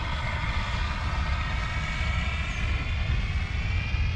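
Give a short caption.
Radio-controlled model airplane's motor and propeller whining as it flies overhead, the pitch sliding up and down as it passes and changes throttle.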